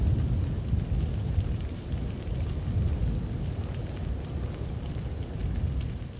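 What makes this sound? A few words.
ambient noise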